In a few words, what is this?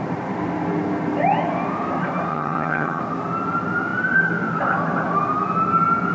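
siren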